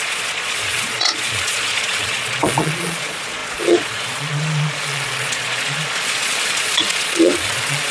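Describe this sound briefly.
A wide pan of chilli con carne sizzling and bubbling over an open fire: a steady hiss with frequent small pops.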